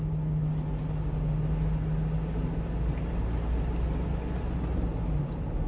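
1-ton refrigerated box truck driving on a road: steady low engine and road rumble, with a low hum that fades about halfway through.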